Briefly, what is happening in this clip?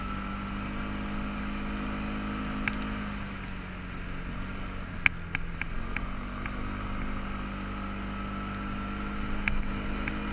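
ATV engine running steadily while riding a gravel trail.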